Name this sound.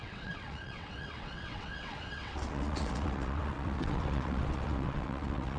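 siren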